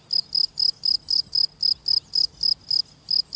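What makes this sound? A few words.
cricket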